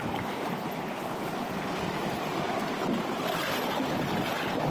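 Creek water rushing steadily as a small inflatable raft floats down a riffle, with louder, irregular splashing from about two and a half seconds in.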